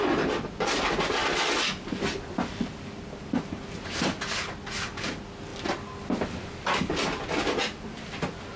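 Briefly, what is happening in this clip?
Palette knife scraping and dabbing thick paint onto a stretched canvas: a run of short, irregular scrapes.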